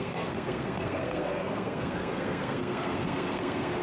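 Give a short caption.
A yellow JR West electric multiple-unit train passes close by, its wheels clacking over rail joints.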